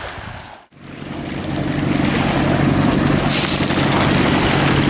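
Small waves lapping on a pebble shore with wind on the microphone; after a brief dropout about half a second in, a motorboat's engine drones steadily out on the water, with gusts of wind on the microphone near the middle.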